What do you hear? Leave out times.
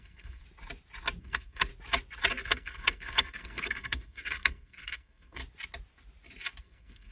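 Hard plastic headrest bracket being handled and adjusted on the metal headrest posts: a string of irregular clicks, taps and rattles.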